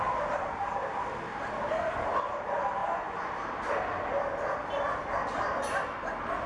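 A beagle barking over and over with barely a pause.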